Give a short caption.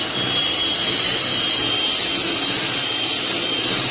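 Electric hand mixer running, its beaters whisking chocolate brownie batter in a glass bowl.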